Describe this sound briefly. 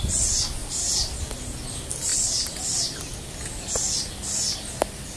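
House wren (ratonera) singing.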